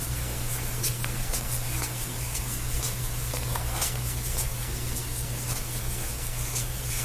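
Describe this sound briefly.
Stack of cardboard baseball cards being flipped through by hand: faint scattered flicks and rubbing as cards slide off one another, over a steady low hum.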